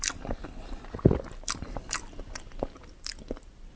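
Close-miked chewing and wet mouth sounds of a person eating soft raw salmon rolls, a scatter of short smacks and clicks. One louder low knock comes a little over a second in.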